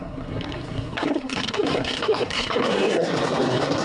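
Small youth motocross bike being kick-started: the engine catches about half a second in with a few ragged blips, then settles into running with a fast, even beat from about two and a half seconds in.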